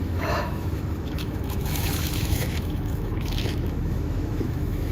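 A crunchy bite into a breaded, deep-fried mac and cheese piece, followed by chewing, over a steady low hum.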